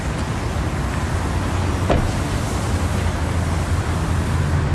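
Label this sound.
noise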